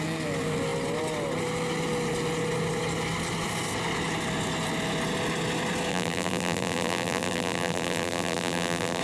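Tracked rice combine harvester running steadily at close range, its engine and machinery giving a constant hum as it crawls through a muddy paddy on its tracks.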